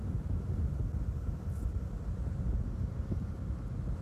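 Small boat's engine running steadily under way, with wind rumbling on the microphone.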